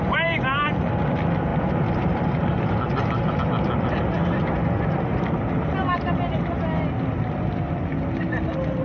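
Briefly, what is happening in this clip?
Steady low rumble and wind noise of a moving golf cart.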